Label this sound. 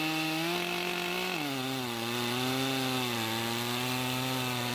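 chainsaw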